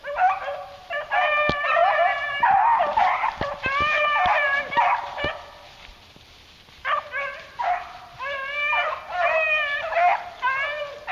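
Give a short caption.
Pack of beagles baying on a rabbit's trail: a rapid run of short, high, yelping bawls from several hounds at once.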